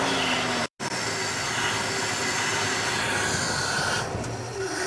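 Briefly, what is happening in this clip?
1964 Dodge Dart slant-six engine running fast and loud with its throttle stuck wide open, soon after a hard start on long-stale fuel.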